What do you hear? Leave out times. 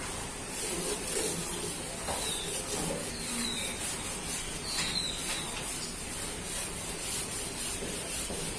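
Whiteboard duster wiping writing off a whiteboard: faint repeated rubbing strokes of the eraser pad across the board's surface.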